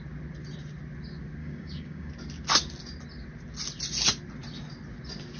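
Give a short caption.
Plastic protective film being peeled off a new GoPro Hero 12 camera.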